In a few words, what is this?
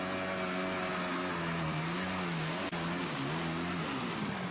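ATV engine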